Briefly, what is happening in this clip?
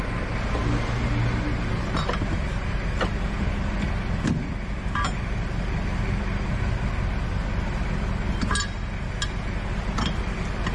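Steady background vehicle noise, with scattered clicks and knocks from hand work on the fuel filter fittings in a diesel car's engine bay.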